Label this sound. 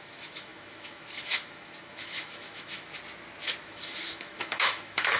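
handling noise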